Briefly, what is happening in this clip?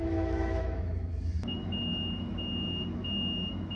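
Nathan Airchime K5LA five-chime train horn heard from inside the passenger car, over the low rumble of the moving train.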